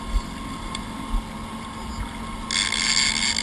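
Outboard motor running steadily at trolling speed, under wind and water noise. About two and a half seconds in comes a hiss lasting about a second.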